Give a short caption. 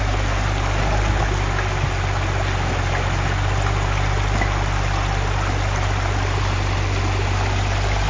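Fast-flowing, muddy river rushing over rocks and gravel, a steady hiss of water, over a steady low hum from a mini excavator's engine.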